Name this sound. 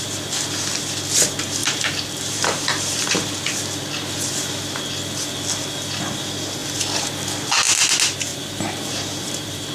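twine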